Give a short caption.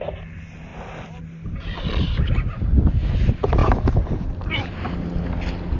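Wind buffeting the microphone and water sloshing around a kayak at sea.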